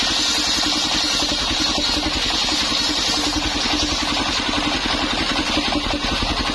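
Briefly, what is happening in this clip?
The stationary engine of a portable circular sawmill running steadily with a fast, even beat, driving a belt-driven circular saw blade that rips old coconut-palm timber.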